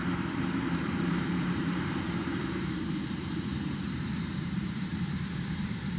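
Beechcraft King Air B200's twin Pratt & Whitney PT6A turboprop engines running steadily at low taxi power as the aircraft turns to line up on the runway, an even propeller and turbine noise with no rise in power.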